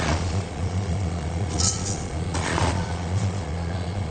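Granulated sugar poured from a plastic container into a dry steel wok: three short sandy hisses, over a steady low hum.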